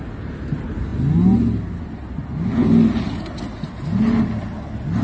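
Pickup truck engine revving up and dropping back four times, about once every one and a half seconds, as the driver tries to power the front wheel out of wet concrete.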